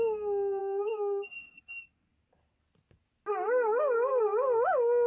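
A greyhound rooing: a long howl holding a steady pitch that fades out about a second in, then, after a silent pause, a second howl that wavers up and down in pitch.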